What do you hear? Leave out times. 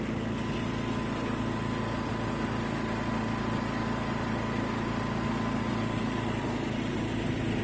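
John Deere riding lawn tractor's engine running steadily as the tractor is driven.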